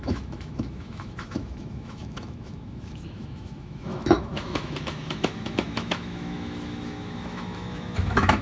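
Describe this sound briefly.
Hammer knocking on concrete paving stones.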